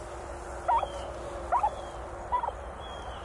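Turkey hen chirping: a series of short chirps that rise and fall in pitch, about one a second.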